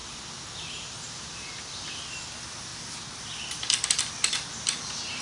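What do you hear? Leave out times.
Outdoor ambience: birds chirping and a steady high insect drone over a low background rumble.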